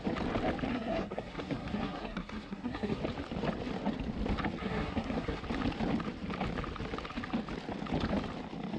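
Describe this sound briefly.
Orange Four full-suspension mountain bike clattering down a rough, rocky descent: a continuous stream of knocks and rattles as tyres, suspension and frame take the stones, with a rush of wind over the microphone.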